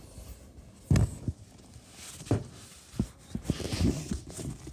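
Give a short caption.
Close handling noise: fabric rustling against the microphone, with irregular knocks and thumps.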